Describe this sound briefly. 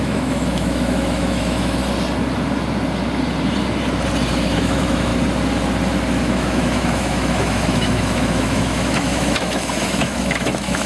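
Caterpillar tracked excavator's diesel engine running steadily as the hydraulic arm digs and moves rock, with now and then a brief clatter of rock and spoil from the bucket.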